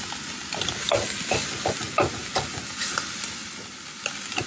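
Food sizzling steadily in a very hot wok while it is stir-fried, with a spatula scraping and tapping against the pan at irregular moments, the sharpest about a second in, just after two seconds and near the end.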